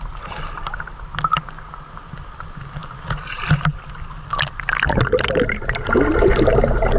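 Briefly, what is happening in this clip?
River water heard through a GoPro held underwater: a muffled gurgling rumble with scattered sharp clicks and knocks.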